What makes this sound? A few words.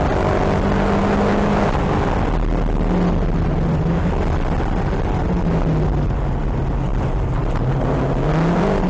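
car engine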